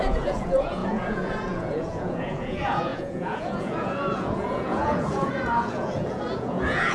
ulrichsberg, esv-halle - pausen-atmo »personen der handlung - ein fest«, peter ablinger: »landschaftsoper ulrichsberg«, VII. akt